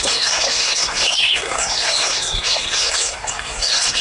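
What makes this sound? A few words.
bulbul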